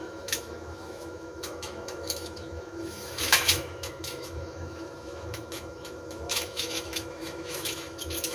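Scattered light clicks and clinks of a steel tape measure being handled and laid against a rebar cage, with the loudest cluster about three and a half seconds in. A faint steady hum runs underneath.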